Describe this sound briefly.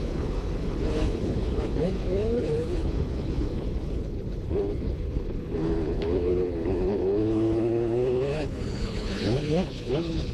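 Motocross bike engine being ridden hard, its pitch climbing through the revs and dropping again and again as the rider shifts and comes off the throttle.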